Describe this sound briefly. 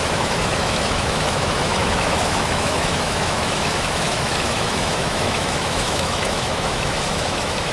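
Heavy rain falling steadily, a dense hiss with scattered sharper drop hits.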